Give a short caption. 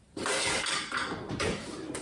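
Rummaging through a metal tool chest drawer: loose tools clinking and clattering in irregular bursts, with a few sharper knocks.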